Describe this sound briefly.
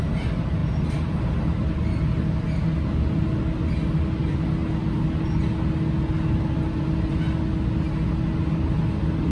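Inside a JR Central 313 series electric train running at speed.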